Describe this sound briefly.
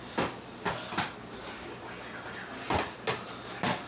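A ball bouncing on a hard floor.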